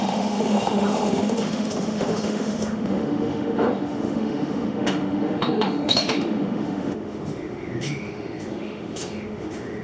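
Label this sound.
water and crockery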